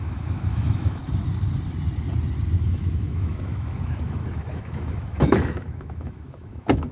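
Steady low rumble of wind on the microphone, with three sharp knocks of gear being handled in a pickup truck bed, one about five and a half seconds in and two near the end.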